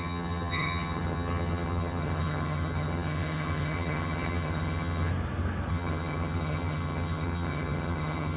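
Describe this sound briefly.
Capitol Corridor passenger train pulling into a station, cab car first, with a low rumble that slowly fades as it slows to a stop. Over the rumble.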